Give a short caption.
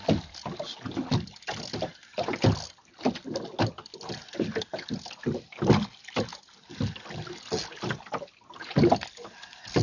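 Water slapping and lapping against the hull of a small drifting fishing boat, in irregular short splashes with quiet gaps between them.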